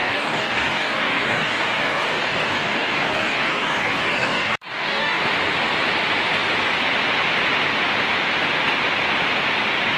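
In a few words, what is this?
rain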